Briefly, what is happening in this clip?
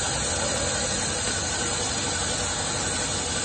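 Steady hiss and hum of workshop machinery.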